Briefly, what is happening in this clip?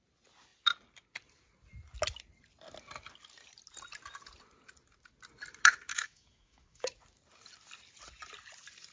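Plastic toy cars handled by hand: irregular clicks, crunches and short rustles.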